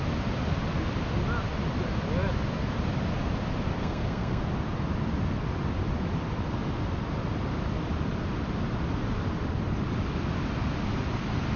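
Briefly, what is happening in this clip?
Steady rush of surf breaking on the beach and rocks below, mixed with wind on the microphone.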